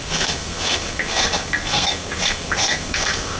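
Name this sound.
carving knife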